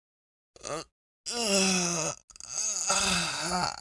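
A man's voice making wordless moaning sounds: a short one about a second in, then two drawn-out moans, the second wavering up and down in pitch.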